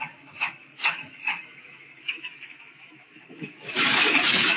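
A small cargo tricycle's engine runs with a steady high tone, with a few sharp knocks. About four seconds in, a loud burst of crashing noise lasting about a second comes as the loaded cart tips over into the ditch.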